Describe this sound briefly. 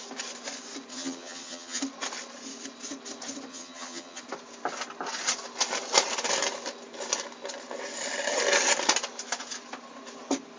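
Diamond whetstone of a guided knife sharpener worked continuously along a steel blade.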